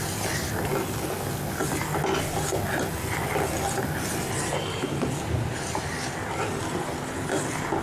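A metal spoon stirring thickening egg-and-milk custard in a steel saucepan, scraping round the pan and giving a few light knocks against its side, scattered through the stirring. The stirring keeps the custard from sticking to the bottom as it cooks.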